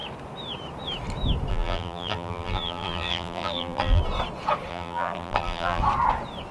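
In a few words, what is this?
bird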